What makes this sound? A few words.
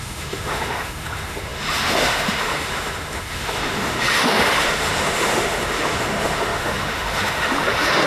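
ocean waves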